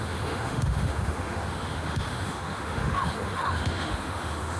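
Volleyball contacts in a beach volleyball rally: three sharp slaps of hands or forearms on the ball, roughly a second and a half apart, over steady background noise.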